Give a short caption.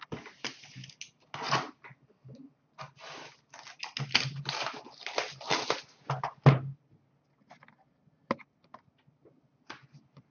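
Hockey card packs being torn open and their wrappers crinkled, with cards handled between. The tearing and crinkling comes in bursts.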